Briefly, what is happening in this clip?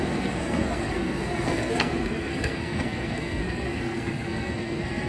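Steady street noise of a San Francisco cable car line: a continuous low rumble with a faint steady hum as Powell-Mason cable car 6 rolls away downhill.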